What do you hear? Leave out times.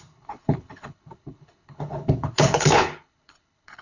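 Laptop battery pack being taken apart by hand: the hard plastic case and the red 18650 lithium-ion cells inside it clicking, knocking and rattling as the cell pack is pulled free and handled, in irregular bursts. The loudest is a sharp snap late on.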